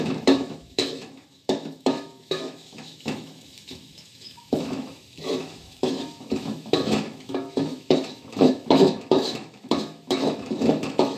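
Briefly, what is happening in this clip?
Metal spatula scraping and knocking irregularly against an aluminium wok while a spice paste is stir-fried.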